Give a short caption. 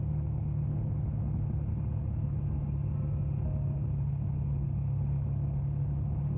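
Motorcycle engine running while riding, heard from the rider's seat: a steady low drone over road and wind rush.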